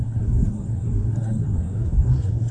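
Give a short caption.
A steady low motor hum, with faint light ticks over it.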